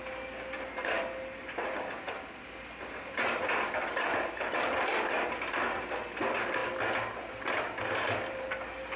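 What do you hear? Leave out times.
Sumitomo excavator running steadily while its bucket dumps soil and rocks into a dump truck's bed.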